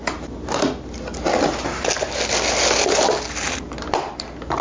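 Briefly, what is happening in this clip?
Cardboard and plastic toy packaging being handled and opened: irregular crinkling and rustling with many sharp clicks and knocks as the blaster is taken out of its box.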